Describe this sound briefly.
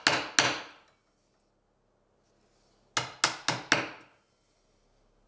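Mallet blows on a bench chisel chopping out the waste between dovetails in a tail board.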